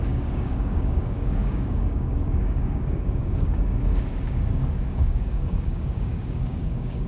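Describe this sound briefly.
Steady low rumble of a BMW X5 E53 running and moving, heard from inside the cabin.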